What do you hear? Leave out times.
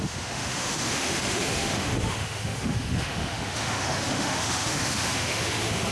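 Wind buffeting the microphone over the wash of shallow surf, swelling and easing in gusts.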